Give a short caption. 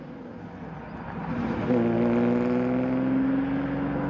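TVR Tuscan's straight-six engine revving hard as the car pulls away.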